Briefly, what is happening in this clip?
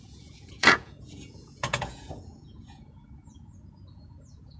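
A few sharp clicks and knocks as a metal carpenter's square is picked up and set against a wooden beam.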